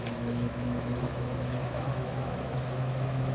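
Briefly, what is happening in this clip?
An engine droning steadily, a low hum that holds one pitch throughout.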